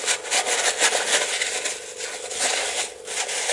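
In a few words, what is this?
paper towel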